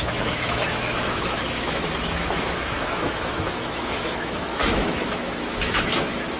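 Steady trickle and bubbling of water from a running home aquarium's filter, with a faint low hum under it. Two soft knocks come about five and six seconds in.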